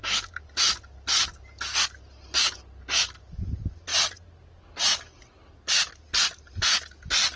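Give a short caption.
Hand trigger spray bottle squirting wheel cleaner onto an alloy wheel.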